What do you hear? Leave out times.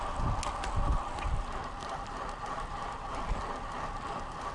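Road bike riding on pavement, heard through a handlebar-mounted camera.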